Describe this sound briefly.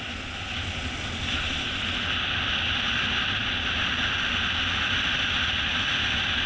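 Wind rushing over a GoPro's microphone together with the tyre roll of a mountain bike on asphalt.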